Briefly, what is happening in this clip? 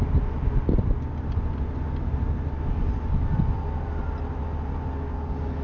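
Wind rumbling on the microphone over a steady mechanical hum.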